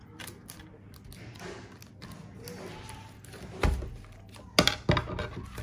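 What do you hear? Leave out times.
Scattered small clicks and rustles of handling, broken by four loud thumps.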